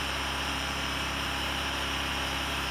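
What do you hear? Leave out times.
Wood-Mizer LX250 bandsaw sawmill running.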